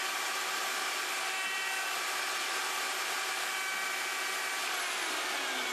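Electric plunge router running at speed with a steady whine while routing a slot into the wall of a dowel hole in a wooden chair rail. Some of its tones slide lower near the end.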